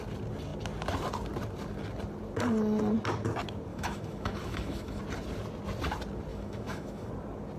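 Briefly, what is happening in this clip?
Pens and small stationery items being handled and put into a fabric pencil case: scattered clicks and light knocks of plastic.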